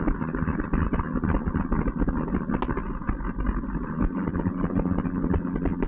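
1969 Alfa Romeo Spider's twin-cam four-cylinder engine running faintly as the open car drives along, through its Alfaholics exhaust, with many scattered sharp clicks over it.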